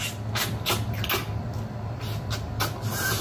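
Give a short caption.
Close-up mouth sounds of eating: a quick series of wet lip smacks and clicks as a man sucks meat off a turkey neck.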